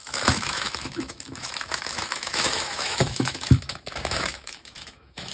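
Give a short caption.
Clear plastic packaging crinkling and rustling as a framed canvas in its plastic sleeve is handled and slid out, with a few knocks along the way.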